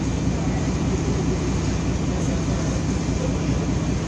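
Star Ferry boat's engine running steadily underway, a low pulsing throb several times a second under a wash of water and wind noise.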